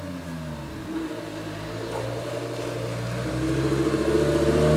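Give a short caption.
Audi R8 V10 Plus's 5.2-litre V10 engine running as the car drives up and pulls into the garage.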